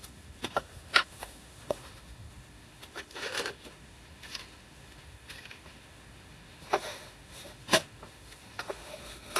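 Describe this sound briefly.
Scattered clicks and knocks of hard plastic and metal camping gear being handled.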